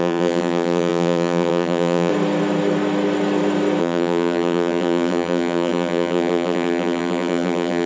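Lathe-mill combination machine running steadily, its motor and gear train humming with a few fixed tones, while a twist drill bores into a spinning POM plastic blank.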